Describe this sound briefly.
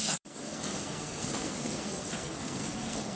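Horizontal flow-wrapping packing machine running, a steady mechanical noise with a strong high hiss, with workshop voices underneath.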